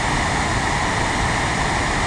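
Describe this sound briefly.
Steady rushing of a large waterfall, the Genesee River pouring over Middle Falls.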